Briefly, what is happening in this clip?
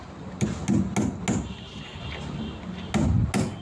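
Hammer nailing a timber brace onto wooden footing formwork.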